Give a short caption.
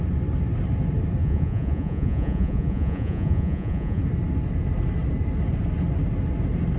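Steady low rumble of a jet airliner rolling along the ground, heard from inside the passenger cabin, with faint engine whines that slowly rise in pitch now and then.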